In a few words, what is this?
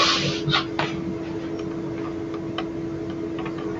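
computer keyboard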